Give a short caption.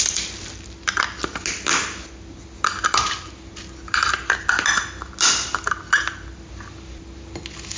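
Plastic slime tubs knocked, clicked and handled as a lid is worked open.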